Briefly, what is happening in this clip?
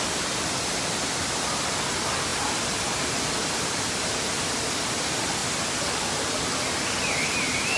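Steady rushing of water in an indoor water park's lazy river.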